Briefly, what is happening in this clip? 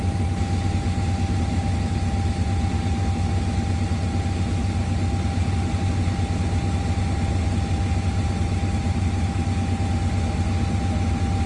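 GEK-class diesel-electric locomotive No. 4029 idling at a standstill: a steady, loud low engine rumble.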